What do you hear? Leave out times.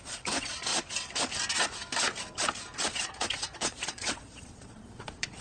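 Two spades chopping up and down in a galvanised metal bucket, crushing and grinding lumps of damp biochar in rapid, continuous strokes.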